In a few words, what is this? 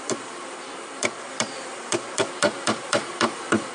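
hammer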